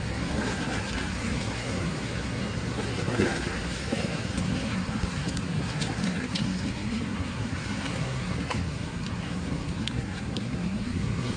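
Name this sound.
motor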